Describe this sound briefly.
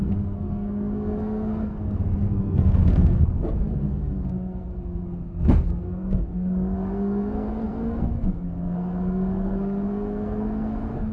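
Honda Civic Type R FK8's turbocharged 2.0-litre four-cylinder engine, heard from inside the cabin on track. Its pitch falls and rises and jumps in steps as gears change while the car slows through corners, over a steady road rumble.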